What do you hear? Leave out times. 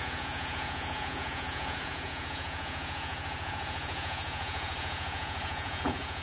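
Sawmill band saw running steadily with a constant machine hum and hiss.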